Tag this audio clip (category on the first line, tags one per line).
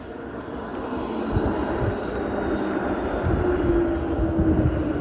Soundscapes > Urban
vehicle
tram
tampere